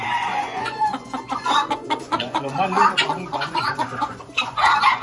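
Caged gamecock roosters clucking and calling over each other, with a longer held call, the start of a crow, near the end.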